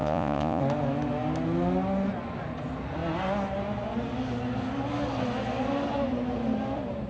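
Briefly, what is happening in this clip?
Rally car engine revving hard on a tight special stage.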